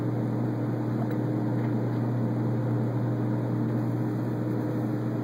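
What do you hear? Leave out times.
Steady low hum with a constant hiss over it, from aquarium equipment running, such as a filter or pump motor and its water flow.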